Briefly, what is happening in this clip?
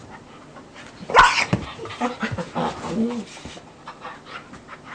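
A German Shepherd and a Brittany Spaniel/cattle dog mix play-fighting, scuffling and panting.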